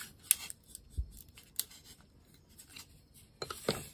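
Steel awl scratching and ticking as its point is pressed into a wooden board to mark hole positions, with a dull knock about a second in. Near the end there is a burst of scraping as the board is slid and lifted off the cutting mat.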